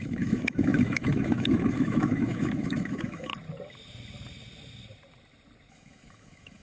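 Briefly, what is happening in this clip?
Scuba diver breathing underwater.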